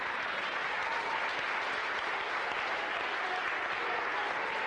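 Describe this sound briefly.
Audience applauding steadily, with a few voices heard among the clapping.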